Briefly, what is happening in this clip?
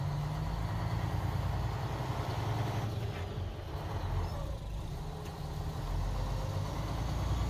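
A Mack tri-axle log truck's diesel engine running, heard from inside the cab while driving.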